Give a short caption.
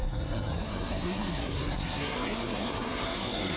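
Airbus A400M's four turboprop engines, with their eight-bladed propellers, droning on landing approach.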